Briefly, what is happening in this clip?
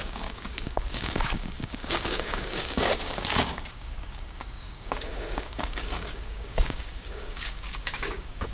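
A hiker's footsteps crunching over loose pebbles and dry leaf litter on a dried-up stream bed, an irregular run of crackly steps.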